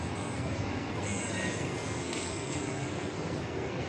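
Steady background noise of a large, nearly empty shopping mall hall, an even rushing hum with no distinct events.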